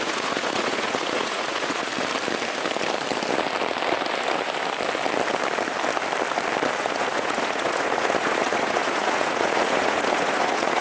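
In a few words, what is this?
rain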